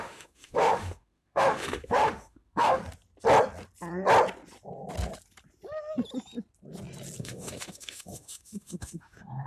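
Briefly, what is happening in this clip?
Rottweilers barking.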